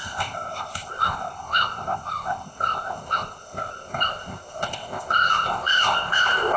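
Female chimpanzees screaming at each other: a rapid run of short, arching screams that grows louder and denser about four and a half seconds in. Steady high-pitched tones run underneath.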